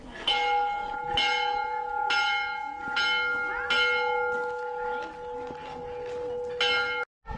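A hanging metal temple bell struck repeatedly, about once a second for five strokes, its tone ringing on between them, then struck once more near the end before the sound cuts off suddenly.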